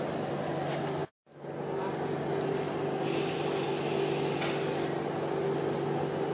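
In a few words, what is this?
ice cream machine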